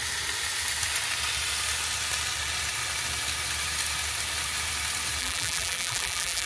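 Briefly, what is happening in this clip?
Bacon sizzling as it fries in a pan.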